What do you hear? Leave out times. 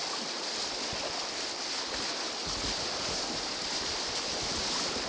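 Shallow whitewater rapids rushing and churning right around a kayak's bow, loud and steady, with a few short knocks.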